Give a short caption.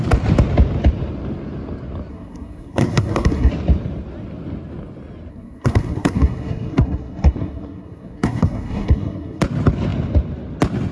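Aerial fireworks display.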